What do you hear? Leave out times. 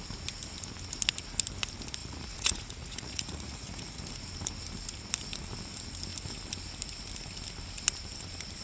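Wood fire burning in a camping fire stand, crackling with irregular sharp pops and snaps over a low, steady rumble.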